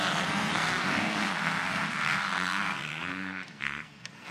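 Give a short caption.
A pack of motocross dirt bikes revving hard together, the engine pitches rising and falling as they accelerate through a corner.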